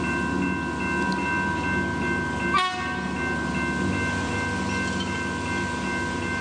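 Level crossing warning bells ringing steadily at lowered boom gates, over the low rumble of an approaching X'trapolis electric train. A sharp clank sounds about two and a half seconds in.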